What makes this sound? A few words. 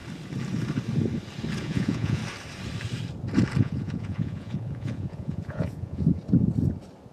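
pouring mineral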